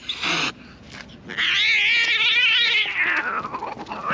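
Cats caterwauling in a territorial standoff. A short yowl comes first, then a long, wavering yowl starting about one and a half seconds in, and another short yowl near the end.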